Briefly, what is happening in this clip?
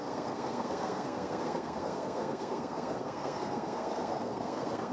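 Steady road noise from a car cruising at highway speed: tyres rolling on the freeway surface and wind rushing over the microphone, even and unbroken throughout.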